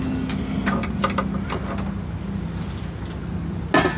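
Stainless steel cooking pot being set into a Thermos Shuttle Chef's insulated outer container: a few faint light clinks, then one sharp metal clank near the end, over a faint steady hum.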